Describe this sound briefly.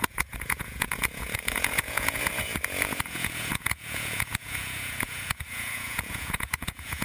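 Motocross dirt bike engine revving up and down as it is ridden hard over a rough dirt track, heard from a helmet-mounted camera with heavy wind buffeting and knocks from the bumps.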